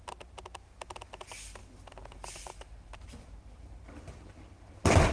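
Judoka thrown onto the tatami in a breakfall: one loud, heavy slap and thud about four and a half seconds in, fading quickly. Before it, a few faint taps and rustles as the two take their grips.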